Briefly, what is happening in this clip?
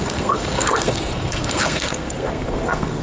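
Spinning reel being cranked to retrieve a lure.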